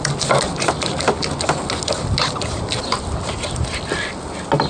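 Knife slicing raw beef into small pieces on a wooden cutting board, the blade clicking irregularly against the board, with a louder cluster of clicks near the end.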